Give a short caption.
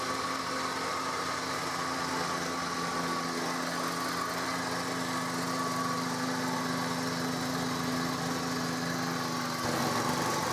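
Single-cylinder Briggs & Stratton 3.5 hp engine on a 1966 Hahn push mower running steadily while cutting grass.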